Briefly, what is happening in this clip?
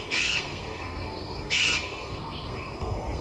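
Birds chirping faintly in the background.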